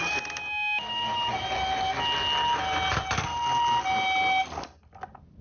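Japanese ambulance two-tone siren: a short rising wail at the start, then after a brief break the hi-lo "pee-po" call alternating between two pitches about every half second. It cuts off abruptly near the end.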